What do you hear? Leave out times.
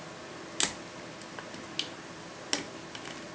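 Light metallic clicks of a lock pick and tension tool working the pin stack of a Kaba Gege pin-tumbler cylinder.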